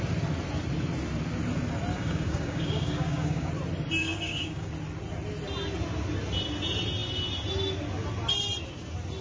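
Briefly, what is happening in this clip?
Busy street ambience: a crowd of people talking over steady road traffic, with short car horn toots several times.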